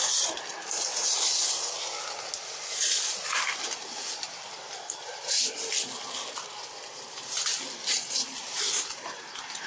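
Scattered short rustling and crackling noises at irregular intervals, a dozen or so over the stretch, with a faint hiss between them.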